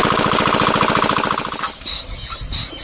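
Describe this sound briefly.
Single-cylinder diesel engine driving a water pump: it runs loudly and steadily.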